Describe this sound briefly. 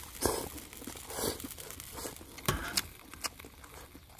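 Wooden chopsticks clicking and scraping against a small camping pot while stirring noodles.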